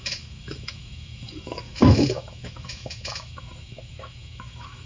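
A man drinking from a plastic bottle: faint small clicks and swallowing sounds, then about two seconds in one short, loud vocal sound that falls steeply in pitch.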